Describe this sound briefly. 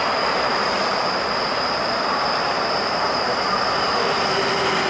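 Steady, unbroken high-pitched insect trill over a constant rushing background noise.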